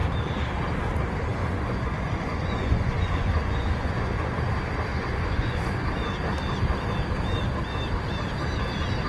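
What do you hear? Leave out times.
Outdoor ambience: a steady low rumble, with birds chirping repeatedly in short, high calls.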